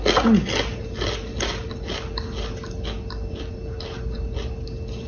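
Close-up crunchy chewing of a mouthful of crispy toasted rice cracker (bánh tráng) with salad. The crunches are strongest in the first second or two and then grow softer and sparser.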